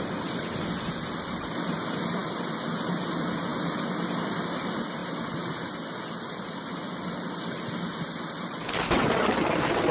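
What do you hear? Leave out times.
Heavy rain pouring down in a thunderstorm, with rolling thunder rumbles.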